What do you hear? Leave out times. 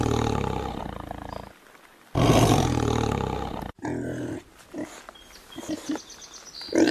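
Tiger roaring.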